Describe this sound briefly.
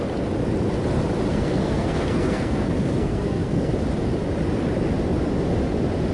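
A steady low rushing noise with no distinct events.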